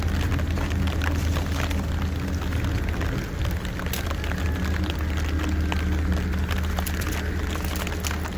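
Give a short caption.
Rough wooden poles knocking and clattering against one another as they are handled.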